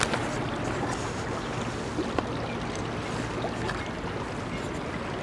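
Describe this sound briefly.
Steady rush of water and wind from a boat under way on a lake.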